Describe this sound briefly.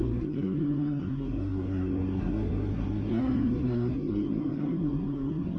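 Dirt bike engine heard from on board while it is ridden, its pitch repeatedly climbing under throttle and dropping back, with sudden steps in pitch.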